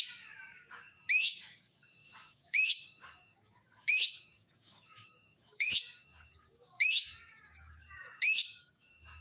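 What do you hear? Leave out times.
Lovebird calling.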